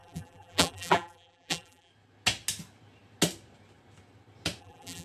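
A cleaver chopping down onto a wooden cutting board: about seven sharp, unevenly spaced strokes.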